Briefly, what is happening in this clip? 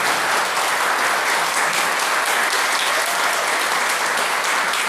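Audience applauding, many hands clapping.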